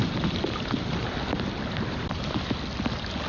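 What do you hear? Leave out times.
Wind rumbling on the microphone outdoors.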